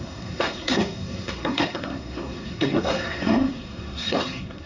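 Slotted spatula scraping and knocking against the side of a pressure cooker pot, about once a second, as thick tomato masala is stirred and fried in oil.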